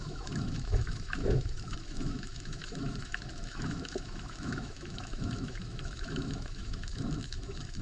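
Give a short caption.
Muffled water noise picked up by a camera held underwater.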